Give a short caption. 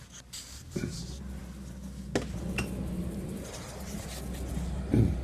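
Heavy road-repair equipment running.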